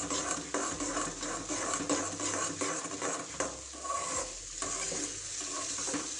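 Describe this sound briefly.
Metal spatula stirring and scraping a thick semolina, ghee, milk and sugar mixture around a metal kadai, with frequent short scrapes against the pan over a steady sizzle from the cooking mixture. The rava pak mixture is being cooked down until it is thick enough to spread and set.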